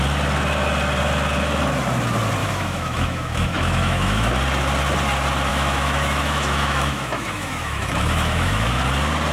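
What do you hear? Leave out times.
Kubota L5018 tractor's diesel engine working under load while tilling a flooded rice paddy.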